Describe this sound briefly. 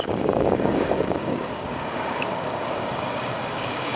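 Diesel locomotive hauling a passenger train, approaching and running past, with engine and rail noise.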